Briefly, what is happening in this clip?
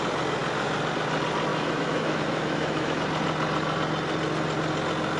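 New Holland TM120 tractor's diesel engine idling steadily.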